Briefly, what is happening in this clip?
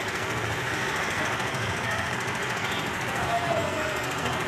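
A diesel engine running steadily, such as a tractor pulling a procession float, with people's voices mixed in.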